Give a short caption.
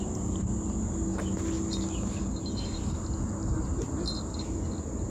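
Steady high-pitched drone of insects, with a few short bird chirps scattered through.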